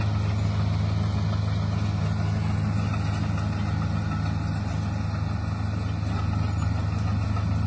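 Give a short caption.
Komatsu D155A crawler bulldozer's diesel engine running steadily as the machine works and moves away.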